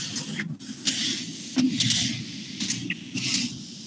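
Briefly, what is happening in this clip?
Whiteboard eraser wiping marker off a whiteboard in a series of quick strokes, a hissing rub with each stroke.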